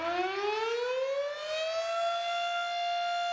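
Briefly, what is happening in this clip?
Federal Signal Model 5 outdoor warning siren sounding for a routine test.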